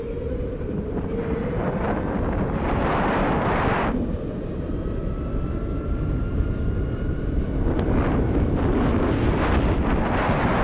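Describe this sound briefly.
Go-kart's motor running at speed, its pitch rising and falling as it speeds up and slows.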